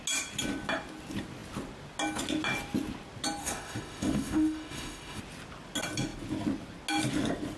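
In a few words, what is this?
spoon and bowl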